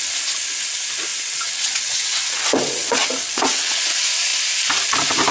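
Mushrooms frying in butter in a skillet, giving a steady sizzle, with a few light clicks and knocks about two and a half seconds in and again near the end.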